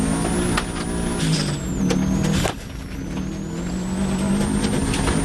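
Subaru Impreza GT rally car's turbocharged flat-four, heard from inside the cabin, pulling hard through the gears as the car accelerates on gravel. There is a sharp crack about two seconds in, after which the engine note drops and then climbs again.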